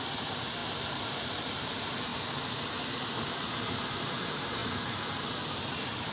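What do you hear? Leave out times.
Steady, even noise of heavy machinery at work: a crawler crane running as it hoists a precast concrete bridge girder.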